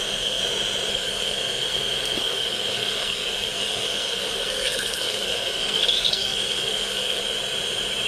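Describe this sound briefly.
Lesser horseshoe bats' echolocation calls heard through a bat detector.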